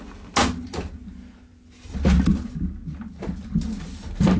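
Hard injection-molded plastic playset pieces knocking and clacking together as walls are pushed into the floor's notches: several sharp clicks with a few duller thumps.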